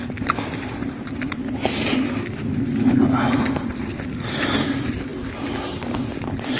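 A person walking through grass: soft footsteps and rustling, with faint handling noise from a handheld phone.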